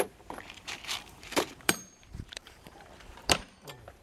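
Tools and metal hardware being handled: a handful of separate sharp knocks and clinks, one with a short metallic ring.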